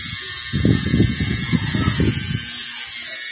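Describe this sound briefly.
Electric tattoo machine buzzing steadily as the needle works ink into the skin, starting abruptly.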